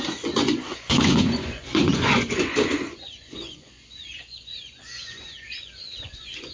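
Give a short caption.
Farmyard sounds: a few loud scrapes and knocks as a hoe and a wooden crate are handled.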